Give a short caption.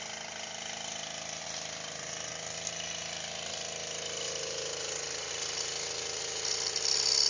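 Gas-powered string trimmer running steadily, its small engine humming while the line cuts grass.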